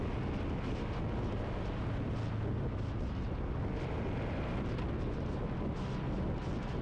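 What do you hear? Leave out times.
Motorcycle on the move, its engine running under heavy wind rush on the microphone.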